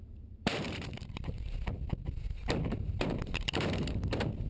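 Underground mine blast: a round of explosive charges set in drill holes goes off in a preset timed sequence. A sudden bang about half a second in is followed by a rapid string of further blasts over a continuous low rumble.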